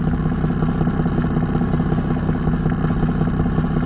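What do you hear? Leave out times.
The Cummins M11 inline-six diesel of a 1995 Freightliner FLD112 semi truck, idling steadily.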